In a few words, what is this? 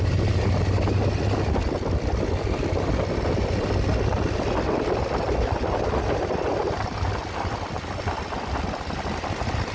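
motorcycle engine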